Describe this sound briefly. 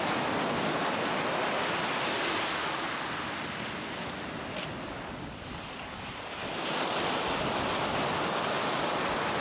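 Small sea waves breaking and washing up a sandy beach.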